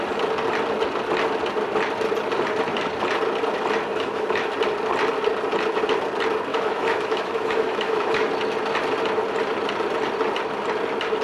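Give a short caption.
A machine running steadily: a constant hum under a fast, even clatter of small clicks that never lets up.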